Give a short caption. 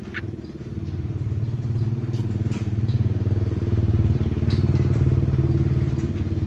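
A motor vehicle's engine passing by.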